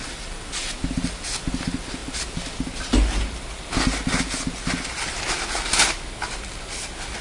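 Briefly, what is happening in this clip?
Small metal parts of a linear bearing carriage being handled during cleaning: quiet rubbing and handling noise.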